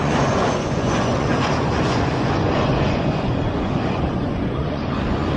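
Airbus A321neo jet airliner on final approach with gear down, its engines giving a steady noise as it passes overhead.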